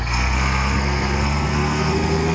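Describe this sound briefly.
Engine of an old military cargo truck running as it drives, heard from inside its open cab.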